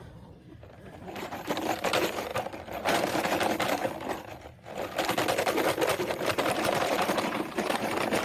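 Ten-week-old Belgian Malinois puppies growling as they tug on rags: a rough, rapid rattling growl that starts about a second in and breaks off briefly near the middle.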